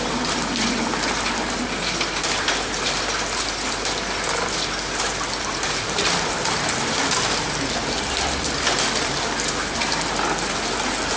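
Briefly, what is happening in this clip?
Steady rain, with many small drops ticking as they fall.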